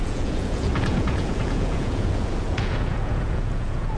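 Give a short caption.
Ocean waves breaking: a loud, continuous rush of surf over a deep rumble.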